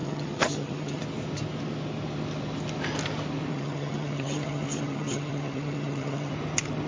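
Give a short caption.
Steady low machinery hum, with a few sharp metal clicks from a torque wrench being handled and set.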